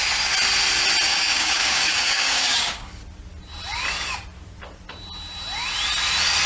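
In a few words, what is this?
drill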